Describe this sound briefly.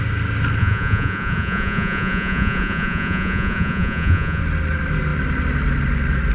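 Engine and road noise of a moving road vehicle heard from on board.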